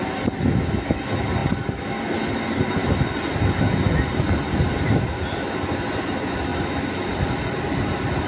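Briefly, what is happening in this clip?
Airbus A350 jet engines, Rolls-Royce Trent XWBs, running at taxi power: a steady high whine over a broad rush of noise.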